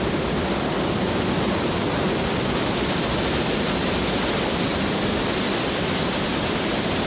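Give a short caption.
Steady hiss of recording noise with no distinct events.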